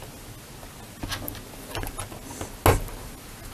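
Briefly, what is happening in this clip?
Sembo Block plastic building bricks clicking as they are handled and pressed together: scattered, irregular clicks.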